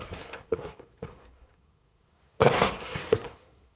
Sound effects > Objects / House appliances
Rustling Cardboard
Various sounds made from cardboard.
material, cardboard, paper, box, rustle, scrape